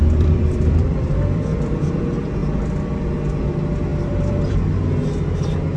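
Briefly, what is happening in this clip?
Komatsu WA270 wheel loader's diesel engine running steadily while the loader pushes snow with a Metal Pless Live Edge plow, with a few light knocks along the way.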